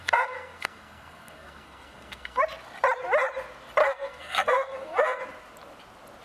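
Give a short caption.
A dog barking in short, high yips with gliding pitch.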